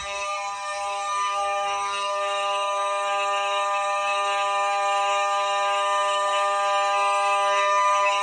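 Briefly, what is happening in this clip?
Fire alarm horns sounding continuously.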